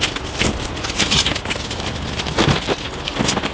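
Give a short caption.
Irregular clicks, knocks and rattles of a window's glass panels and frame being handled and taken out, over a steady hiss.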